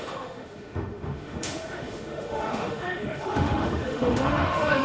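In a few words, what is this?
voices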